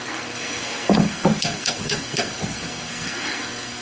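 Rotary selector knobs of an Eico 1171 resistance decade box being turned, a few faint sharp clicks as the switches move through their detent positions near the middle, with soft handling sounds just before.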